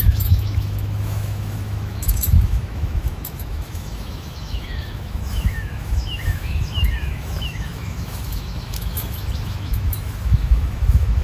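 Small birds chirping in runs of short, falling notes, near the start and again midway, over an uneven low rumble.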